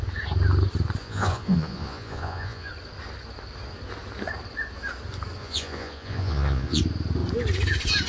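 Cheetahs purring faintly while grooming each other: a low rumbling purr that comes in pulses, fading out in the middle and returning in the second half, with a few short, high chirps near the end.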